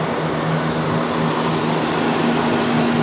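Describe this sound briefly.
A Southern Class 171 Turbostar diesel multiple unit moving slowly past at close range.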